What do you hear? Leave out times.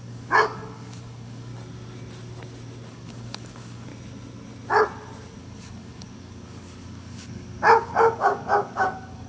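Dog barking.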